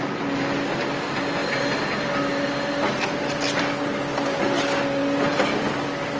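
Doosan DX255LC-5 excavator's six-cylinder diesel running with a steady hydraulic whine as its grab digs into a pile of demolition rubble. Several sharp clinks and scrapes of broken rubble come about halfway through.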